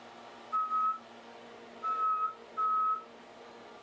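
Three short, steady high-pitched tones, each about half a second long, coming at uneven intervals over a low steady hum.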